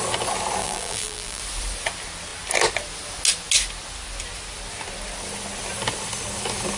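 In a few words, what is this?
model train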